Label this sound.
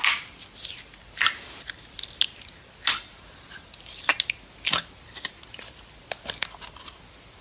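slime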